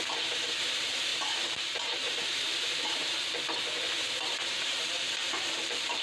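Chopped onion and capsicum sizzling in oil in a kadai as a metal spatula stir-fries them, with irregular scrapes and taps of the spatula against the pan; the sharpest tap comes about one and a half seconds in.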